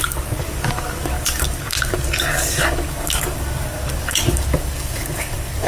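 Close-miked chewing of a mouthful of food: wet, squishy mouth sounds with irregular smacks and clicks, over a steady low hum.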